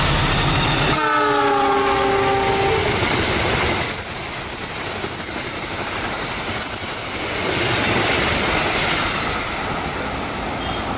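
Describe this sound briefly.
Diesel-electric passenger train passing at speed, its engine and wheels rumbling on the rails.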